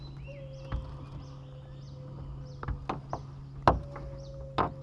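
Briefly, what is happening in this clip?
Tropical riverside forest ambience: insects pulse fast and evenly over a steady low hum.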